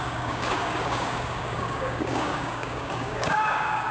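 Badminton hall during doubles play: a steady low hum under a few sharp knocks from racket strikes and footfalls on the court, and a brief, louder high-pitched squeal about three and a half seconds in.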